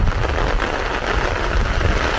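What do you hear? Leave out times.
Heavy rain falling steadily.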